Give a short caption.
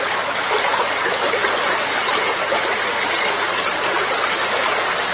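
Steady trickling, splashing water in an aquarium.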